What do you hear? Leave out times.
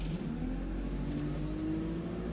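Single-deck diesel bus heard from inside the passenger saloon, under way with a constant low rumble.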